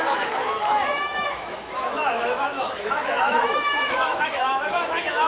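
Several voices talking and calling out at once, overlapping chatter with no single clear speaker.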